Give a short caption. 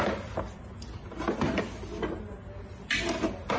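Unpacking noises: a cardboard box and a boxed non-stick pan with its glass lid are handled and set about on a countertop, giving about six short knocks and scrapes.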